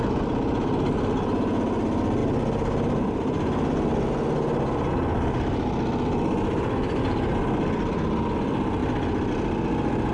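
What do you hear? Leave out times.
Small air-cooled petrol engine of a wooden fishing boat running steadily under way.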